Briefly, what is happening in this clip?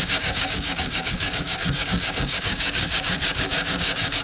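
Metalworking on a switchblade's handle scales and rivets. First come scattered scrapes and clicks of tools on metal, with a few sharp, ringing taps of a hammer on a punch over a rivet pin.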